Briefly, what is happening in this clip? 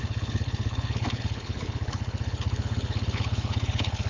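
Vehicle engine running steadily at low, even revs, with a few faint knocks over it.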